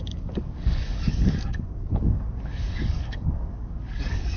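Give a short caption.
Spinning fishing reel being cranked to wind in line, its gears and spool giving short, irregular whirring and scraping bursts, over a steady low rumble.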